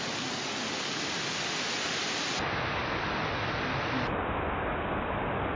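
Steady rushing noise with no distinct events, turning duller about two and a half seconds in and again about a second and a half later.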